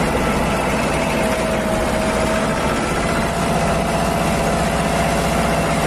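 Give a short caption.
Mahindra Jivo 245 DI compact tractor's two-cylinder diesel engine running steadily as the tractor drives along at an even pace. A thin, steady whine sits over the engine and edges slightly up in pitch.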